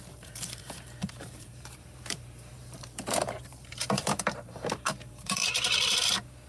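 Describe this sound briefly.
Scattered clicks and knocks of plastic craft supplies being handled as an oval ink pad is picked up and its plastic lid taken off.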